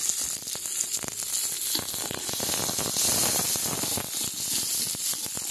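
Chopped shallots sizzling and crackling as they sauté in hot oil with mustard seeds, curry leaves and dried red chillies in an aluminium pot, stirred with a metal slotted spoon.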